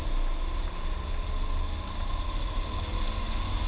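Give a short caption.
BMW E36 328is straight-six engine heard from inside the cabin under hard track driving. Its pitch climbs and drops again several times as the car accelerates, shifts and slows for corners, over heavy road and wind rumble.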